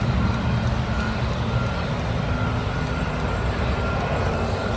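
Steady low rumble of an idling engine, with a thin steady whine above it. There is no bang: the mortar firework has failed to go off.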